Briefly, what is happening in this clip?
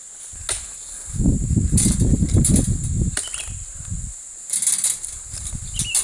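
Scattered knocks and thuds of oil palm fruit bunches being thrown onto a pickup truck's cargo bed and dragged with a hooked pole.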